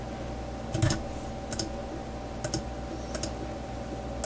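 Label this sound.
computer mouse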